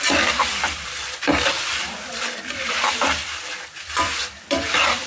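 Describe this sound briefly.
A metal spoon stirring and scraping thick beaten rice flakes (aval) frying in hot oil in a kadai, in irregular strokes over a steady sizzle.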